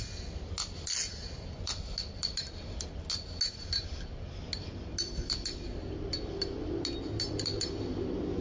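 Butterfly knife (balisong) being flipped: a string of sharp metallic clicks and clacks at uneven intervals as the handles swing around the pivots and knock together. A low rumble builds under the clicks in the second half.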